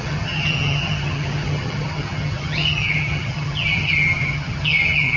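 A bird calling: a single held whistle and a rising-then-falling note, then repeated pairs of short, sharply falling notes about once a second. A low steady rumble runs underneath.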